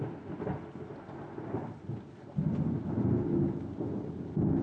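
Loud thunder from a close cloud-to-ground lightning strike. A rolling rumble starts suddenly, swells again halfway through, and peaks in a sharp clap near the end, over steady rain.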